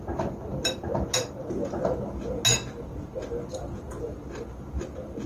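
Metal cutlery clinking against a glass bowl three times, the last and loudest nearly two and a half seconds in, with soft eating sounds between.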